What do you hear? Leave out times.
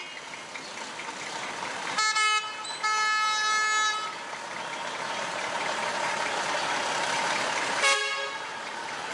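Vehicle horn tooting: two short toots.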